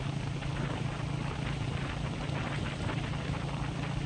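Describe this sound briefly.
Royal Enfield Meteor 350's single-cylinder engine running at road speed with wind rush over the microphone.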